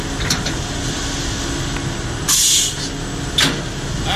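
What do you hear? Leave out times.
Concrete mixer truck's diesel engine running steadily.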